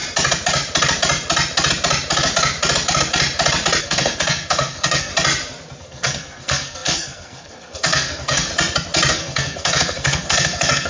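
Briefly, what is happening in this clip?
1922 Fordson tractor's four-cylinder engine running rough, firing in a quick uneven rhythm.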